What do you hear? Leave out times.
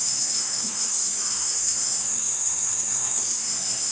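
Insects chirping.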